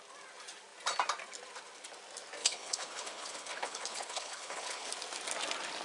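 Hand truck loaded with strapped beehive boxes rolling over paving stones: a clattering rattle with sharp knocks, growing louder as it comes closer, then cutting off suddenly near the end.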